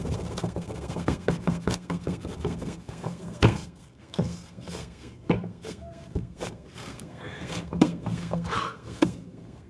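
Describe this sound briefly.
Pencil scratching fast on a paper form on a tabletop.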